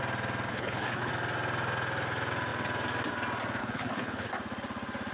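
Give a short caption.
Honda ATV engine running steadily on the throttle as it climbs loading ramps.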